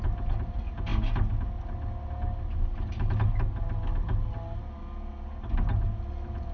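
Mini excavator heard from inside its cab, digging a trench: the diesel engine runs steadily with a hydraulic whine that shifts in pitch as the boom and bucket move. Clusters of clanks and scrapes from the bucket and linkage come about a second in, around three seconds in, and near six seconds in.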